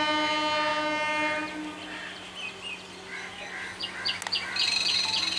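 Horn of an Indian Railways EMU local train: one long steady blast that stops about one and a half seconds in. A sharp click follows about four seconds in, and then a high, pulsing tone starts near the end.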